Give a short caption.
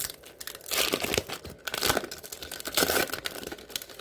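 The wrapper of a Score football trading card pack being torn open and crinkled by hand.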